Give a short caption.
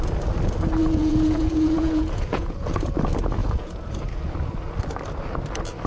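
Mountain bike rolling fast over rocky dirt singletrack: tyres crunching on gravel and the bike rattling and clattering over rocks, with wind rumbling on the microphone.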